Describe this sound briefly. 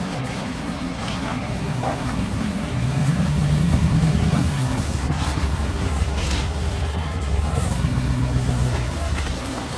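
Engine of an early Ford Bronco rock crawler working up a rock ledge at low speed.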